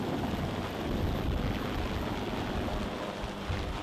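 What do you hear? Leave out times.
Bell UH-1 helicopter hovering close overhead: steady, loud rotor and turbine noise with no letup.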